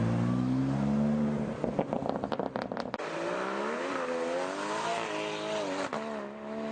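A BMW M2's engine revving up as it pulls away, followed by a rapid string of sharp exhaust crackles and pops. Then a Porsche Cayman's engine accelerating away, its note rising and falling with the revs.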